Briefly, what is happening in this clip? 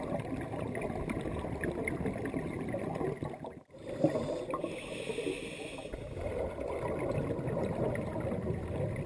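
Scuba diver breathing through a regulator, heard underwater.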